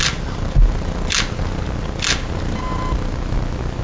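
Three faint camera shutter clicks about a second apart as photos are taken, with a low thump at the very start.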